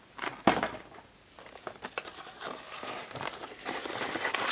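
Cardboard gift box and its paper insert being handled and opened: paper rustling and crinkling, with a sharp cardboard tap a little over half a second in and a longer stretch of rustling in the second half.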